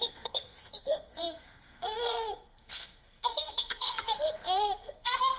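Baby boy laughing hysterically in repeated bursts, set off by paper being torn in front of him, with short rips of tearing paper between the laughs.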